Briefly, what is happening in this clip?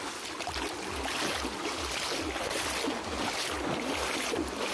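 Shallow, muddy river running over stones, with feet splashing through the water as people wade.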